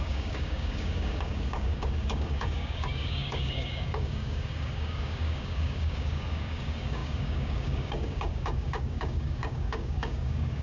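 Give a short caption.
Meat cleaver chopping braised pork on a thick round wooden chopping block.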